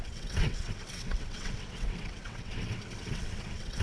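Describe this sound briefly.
Loaded gravel bike being pushed down a rough, rocky path, with irregular knocks and rattles as the wheels, frame and bags jolt over stones, and footsteps on the loose ground.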